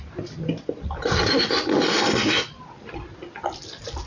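Mukbang eating sounds: a loud, wet slurp about a second in, lasting about a second and a half, amid quieter chewing and mouth clicks.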